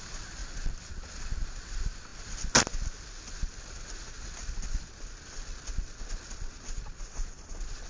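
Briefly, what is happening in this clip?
Wind buffeting the microphone of a camera mounted on a windsurf sail, over water rushing and chopping under a slalom board planing at speed.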